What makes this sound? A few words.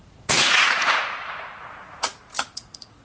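rifle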